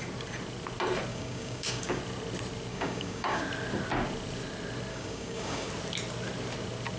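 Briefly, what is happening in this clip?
Scattered light clicks and taps from a small glass Tabasco bottle and a metal spoon as the bottle is uncapped and shaken out onto the spoon a little at a time. A steady faint hum runs underneath.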